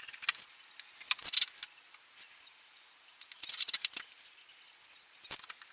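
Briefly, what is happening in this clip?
Knife shaving the edges of a wooden paddle blade: faint, scattered scrapes and clicks.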